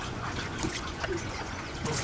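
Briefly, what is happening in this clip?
Pool water lapping and splashing gently around a child floating in an inflatable swim ring, with a few small splashes.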